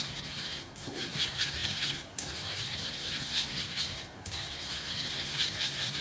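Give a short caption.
Flat Scandinavian-style whisk scraping around a stainless steel saucepan, whisking cold butter into a beurre blanc as the sauce emulsifies. A fast, continuous metal-on-metal scratching with a few brief pauses.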